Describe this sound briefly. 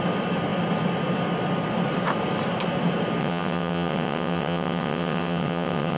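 Steady machine hum of room ventilation or instrument fans, with a thin high whine held throughout and a few faint clicks.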